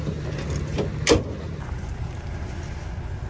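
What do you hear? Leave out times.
A vehicle engine idling as a steady low rumble.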